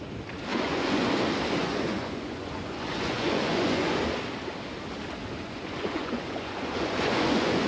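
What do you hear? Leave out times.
Sea surf washing onto a sandy shore.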